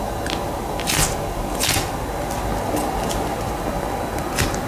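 iBloom koala squishy, a slow-rising foam toy with a tacky surface, squeezed and kneaded close to the microphone: faint soft squishing with a few short sticky crackles, the loudest about one and two seconds in.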